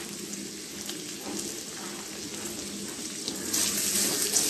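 Sliced onions, garlic and peppercorns sizzling in butter in a hammered steel wok, with the odd click and scrape of a spatula stirring them. The sizzle grows louder about three and a half seconds in.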